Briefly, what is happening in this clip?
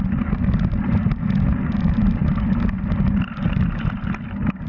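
Mountain bike ridden over rocky dirt singletrack: a steady low rumble of wind and riding noise on the camera microphone, with the tyres crunching over loose rock and the bike rattling.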